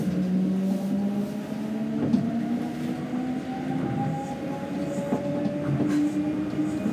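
Tokyo Monorail train's electric traction motors whining, several tones climbing slowly in pitch as a train gathers speed, with a few clicks and knocks over the station hum.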